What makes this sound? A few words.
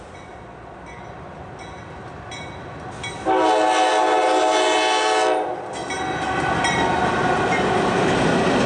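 freight train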